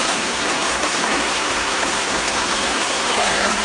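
Small creek running over stones, a steady rush of water.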